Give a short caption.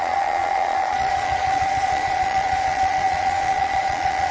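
A pressure washer (jet wash) running steadily as its jet is sprayed over a stone fountain: a constant high motor hum over the hiss of the water jet.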